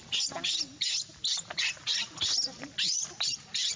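Baby macaque screaming in distress, a rapid string of short, high-pitched shrieks at about three a second.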